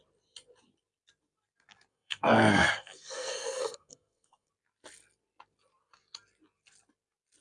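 A loud burp about two seconds in, half a second long and falling in pitch, followed by a softer rough sound. Around it are soft, scattered wet mouth clicks and smacks from eating rice and curry by hand.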